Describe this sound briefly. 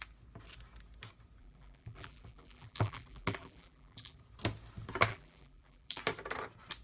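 Scattered light taps, clicks and paper rustles from handling a small cardstock door piece and backing it with foam tape on a cutting mat.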